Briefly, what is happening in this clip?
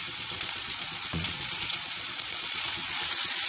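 Finely chopped ginger and garlic sizzling in hot oil in a non-stick kadai, stirred with a wooden slotted spatula.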